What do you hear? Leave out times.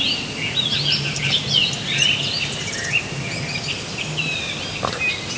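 Small birds singing and chirping in many quick rising and falling notes, faint over soft outdoor background noise.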